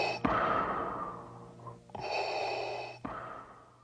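Darth Vader's respirator breathing: two slow mechanical breaths, each a hissing pull that ends in a sharp click, followed by a longer fading exhale.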